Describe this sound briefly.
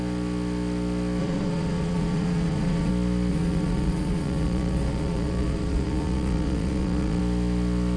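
Steady electrical mains hum with a stack of buzzing overtones, unchanging throughout.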